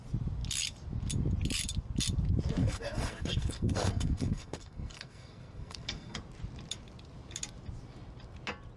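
Hand socket ratchet clicking in short runs, with metal clinks and rattles of the socket and tools, as the brake caliper bolts are worked loose.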